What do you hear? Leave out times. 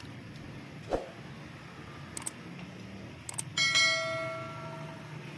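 Street background with a steady low traffic rumble and a few scattered clinks and knocks.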